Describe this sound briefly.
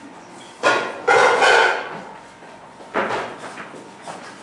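Dishes and cutlery clinking and clattering in several short bursts.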